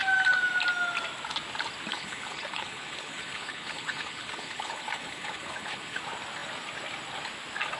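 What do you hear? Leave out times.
A domestic pig eating azolla from a metal bowl, with wet chewing and slurping and many small clicks.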